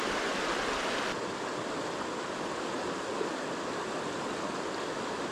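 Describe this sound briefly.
Steady rushing of a river's flowing current, with a few brief knocks.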